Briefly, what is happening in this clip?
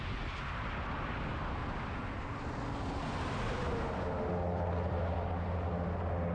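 Road traffic passing on a busy highway, heard from a moving bicycle with wind rushing on the microphone.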